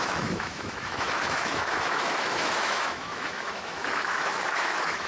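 Skis sliding over packed snow, a hiss that swells three times for a second or two each.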